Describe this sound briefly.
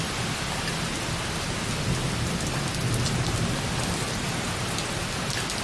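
Light rain falling softly on a window: a steady hiss with single drops ticking now and then.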